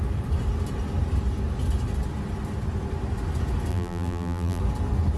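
VW single cab pickup driving along, its engine running steadily with road noise under it. The engine is running smoothly and well after its tune-up.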